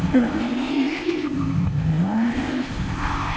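Nissan 350Z's V6 engine revving hard through a drift, its pitch climbing and dropping three times as the throttle is worked. There is a rush of tyre noise on the wet asphalt about two and a half seconds in.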